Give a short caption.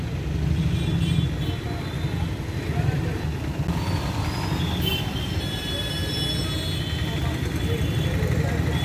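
Busy street traffic: motorbikes, auto-rickshaws and cars running past in a steady rumble, with many short vehicle horn toots scattered throughout and voices from the roadside crowd.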